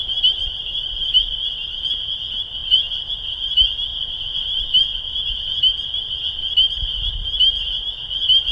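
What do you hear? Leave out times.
A chorus of spring peepers (Pseudacris crucifer) calling: a dense, steady mass of high peeps.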